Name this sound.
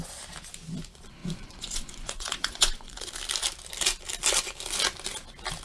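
card pack wrapper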